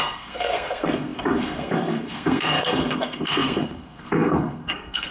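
Steel bolts and nuts clinking and knocking against a tractor's cast hydraulic housing as they are put through and run up by hand. It is an irregular string of sharp metallic clinks, the loudest two about halfway through.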